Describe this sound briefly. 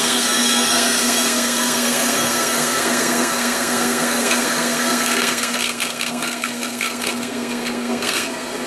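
Bandsaw running with a steady motor hum.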